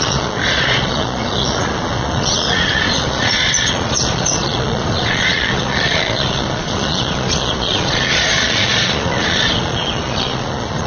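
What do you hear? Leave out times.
Caged jilguero (a finch) singing in several bursts of quick, high chirping and twittering notes, with pauses between the phrases.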